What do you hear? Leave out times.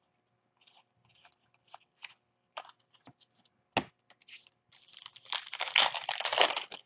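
Trading cards being handled with light taps and slides.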